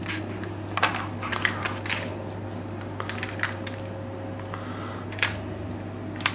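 Irregular light clicks and short scrapes of a kitchen utensil spreading a sticky caramelized almond topping over a tart base in its tin, over a steady low hum.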